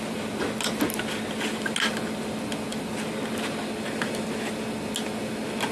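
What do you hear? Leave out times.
Scattered sharp clicks and taps of a small 3D-printed plastic scissor lift being handled and pried at while its printed-together sides are still a little stuck. A steady low hum runs underneath.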